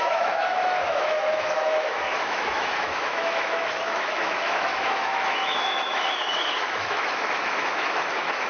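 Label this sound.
applause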